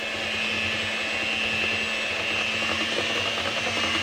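Electric hand mixer running at a steady speed, its beaters whisking cake batter in a plastic bowl: an even whir with a constant hum.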